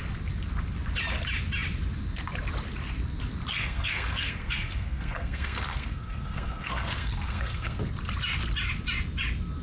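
Kayak paddle strokes splashing and dripping at intervals, with birds squawking and chirping, over a steady low rumble.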